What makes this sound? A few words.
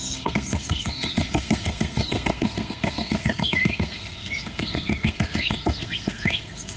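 knife chopping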